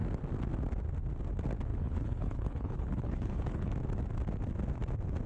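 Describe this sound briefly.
Motorcycle cruising steadily at highway speed, heard as a constant low wind rumble buffeting the action camera's microphone, with engine and road noise blended in.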